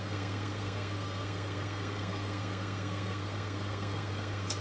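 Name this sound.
hum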